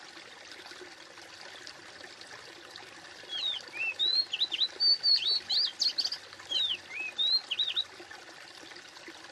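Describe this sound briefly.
Steady running water like a flowing stream.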